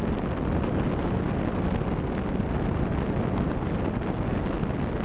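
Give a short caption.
Steady rush of wind over a camera mounted on the tail of a Cessna 340 in flight, mixed with the drone of its twin piston engines during the climb after takeoff.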